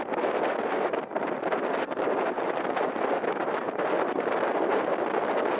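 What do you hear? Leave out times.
Steady rush of wind and water on the open deck of a harbour cruise ship under way. The wind buffets the microphone.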